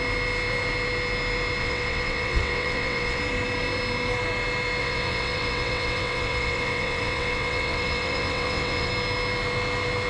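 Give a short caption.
MD-530F helicopter heard from inside the cockpit in flight during a practice autorotation: its turboshaft engine and rotor give a steady whine over a rush of air, with no change in pitch.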